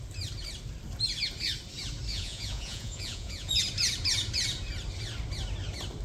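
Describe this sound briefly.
A flock of green parakeets squawking: many short, shrill, overlapping calls that come in busy bursts and lulls, over a low steady rumble.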